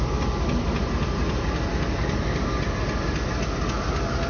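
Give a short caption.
BED-30 class diesel-electric locomotive standing at a platform, its engine running with a steady low drone.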